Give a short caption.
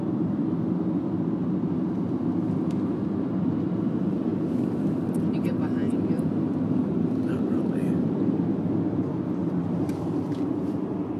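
Steady low rumble of road and tyre noise inside the cabin of a moving car.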